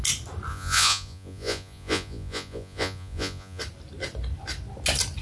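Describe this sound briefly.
Raw cucumber being bitten and chewed, with many sharp, irregular crunches and wet mouth sounds.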